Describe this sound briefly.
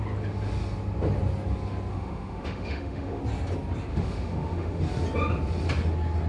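Running sound inside a JR 415 series motor car (MoHa 415): the traction motor and gear whine falls steadily in pitch as the train slows, over the rumble of wheels and track.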